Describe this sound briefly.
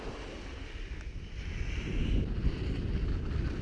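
Wind buffeting the camera's microphone while skiing downhill, a loud, steady rumble, with the hiss of skis sliding and scraping over the snow coming and going.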